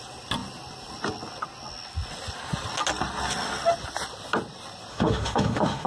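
Knocks and clunks of wooden boards being handled, with a quick run of several loud ones about five seconds in, as the wooden door of the chicken house is pulled to.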